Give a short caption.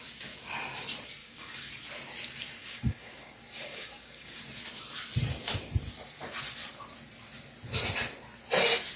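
Plastic needles of an artificial Christmas tree rustling and crackling as branches are bent and fluffed by hand, with scattered handling clicks. A few louder short sounds stand out.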